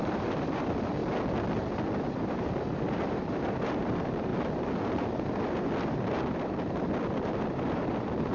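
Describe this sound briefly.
Wind rushing steadily over a microphone held at an open coach window of a moving train hauled by a Class 37 diesel locomotive, with the train's running noise underneath.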